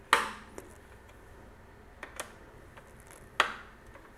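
Two sharp metallic clicks about three seconds apart, with a few faint ticks between, from a long Phillips screwdriver being set into and turned on the mounting screws of a Cooler Master Wraith Ripper CPU cooler.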